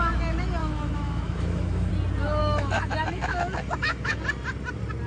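A motor vehicle's engine idling close by, a steady low drone that drops away right at the end, with women's voices talking over it.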